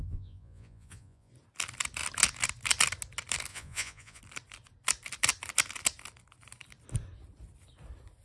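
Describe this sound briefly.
Plastic 3x3 Rubik's cube being turned by hand.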